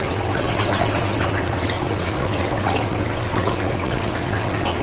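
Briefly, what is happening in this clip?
Water in a shallow basin sloshing and trickling as hands move through it to catch a small fish, over a steady low hum.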